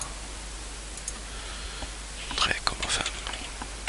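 A few short clicks from a computer keyboard and mouse, clustered about two and a half to three and a half seconds in, as a dimension value is typed in, over faint steady hiss.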